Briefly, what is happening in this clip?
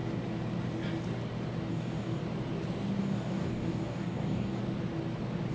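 Steady low mechanical hum of operating-room machinery or ventilation.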